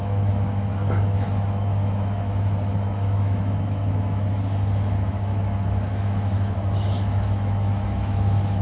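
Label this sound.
bakery machinery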